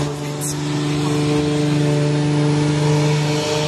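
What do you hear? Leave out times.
Diesel engine of a 3.5-tonne sport-class pulling tractor running flat out under full load as it drags the brake sled.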